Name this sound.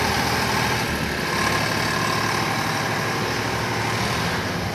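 diesel engine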